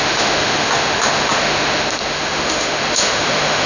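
Chalk on a chalkboard while drawing: faint, irregular taps and short scratches, a few a second, the sharpest just after three seconds in.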